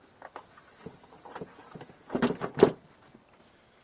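Handling knocks and rattles of a metal-edged seat box drawer unit being set down and pressed onto its base: a few light clicks, then a louder clatter a little after halfway.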